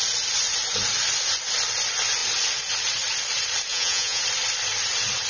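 Blue marlin steaks and sautéed onions and tomatoes sizzling steadily in a pot, the fish starting to cook in its own juices.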